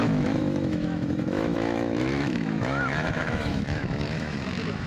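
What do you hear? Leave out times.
Small dirt bike's engine running and being revved up and down repeatedly while the bike stands still.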